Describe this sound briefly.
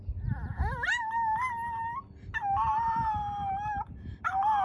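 Small dog howling in long, drawn-out, wavering notes.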